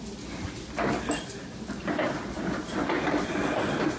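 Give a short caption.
Plastic baby walker rolling and bumping across a tile floor: scattered clicks, knocks and rattles from its wheels, frame and toy tray as the baby pushes it along.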